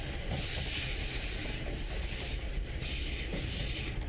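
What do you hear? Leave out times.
KiHa 30 and KiHa 37 diesel railcars running along the track, heard from inside the car: a steady low rumble of engine and wheels on rail.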